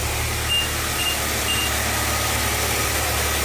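2020 Nissan Altima's four-cylinder engine idling steadily, just refilled with fresh oil. A loud thump comes at the very start, and three short high beeps sound about half a second apart within the first two seconds.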